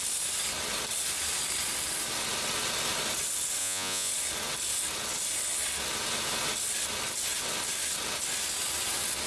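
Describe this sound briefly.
Belt grinder sanding the wooden handle scales of a knife.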